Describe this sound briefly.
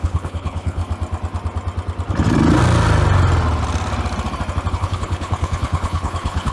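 Royal Enfield Bullet Trials 500's air-cooled single-cylinder engine idling with an even, steady pulse.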